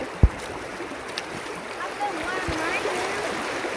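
Shallow stream running over stones, a steady rush of flowing water. There is a single dull knock about half a second in.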